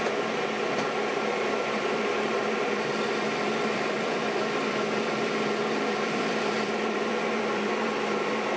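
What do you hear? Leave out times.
Metal lathe running steadily under power, its gearing giving a constant multi-toned whine while a shaft is roughed down to 28 mm.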